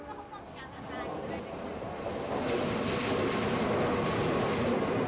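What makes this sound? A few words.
train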